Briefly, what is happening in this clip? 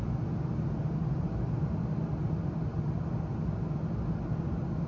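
Steady engine and airflow noise of a Boeing 777 heard from inside the cabin, a low, even drone.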